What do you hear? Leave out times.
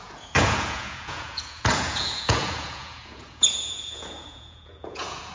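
A basketball bouncing on an indoor sport-court floor in irregular dribbles and catches, each hit echoing around a large gym hall. Short high squeaks, typical of sneakers on the court, come between some of the bounces.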